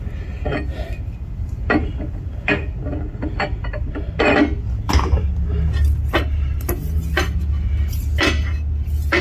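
Light metallic ticks and clinks, scattered a second or so apart, as a steel feeler gauge and straight edge are worked against the freshly milled face of steel angle iron to check it for flatness. A low steady hum gets louder about halfway through.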